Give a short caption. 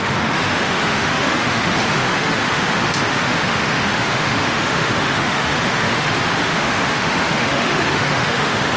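Steady rushing of a mountain river, an even noise that holds without change.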